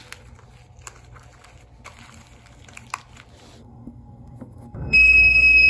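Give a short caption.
Bubble wrap and tape crinkling and rustling in scattered bursts as the meter is handled.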